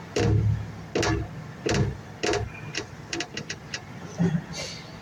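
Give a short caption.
Irregular knocks and clicks in a quiet hall.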